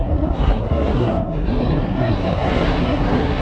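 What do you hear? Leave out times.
Paragliding in flight: air rushes loudly and steadily over the microphone.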